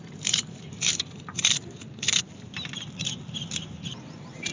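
Kitchen knife chopping a bunch of fresh mint leaves held in the hand, a series of short crisp cuts roughly two a second, the later ones fainter.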